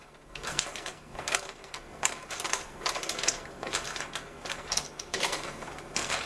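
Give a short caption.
Steamed clams being stirred with a wooden spoon in a stainless steel pot: a long run of quick, irregular clicks and clatters as the shells knock against each other and the pot's side.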